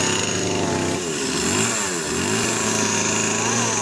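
Two-stroke chainsaw engine running and revving up and down several times.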